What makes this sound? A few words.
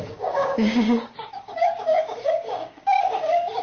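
laughter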